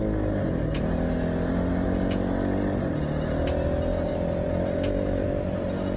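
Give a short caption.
Motorcycle engine running while under way, its note dipping and climbing again a few times as the revs change.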